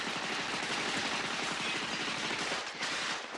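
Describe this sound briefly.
Film gunfire.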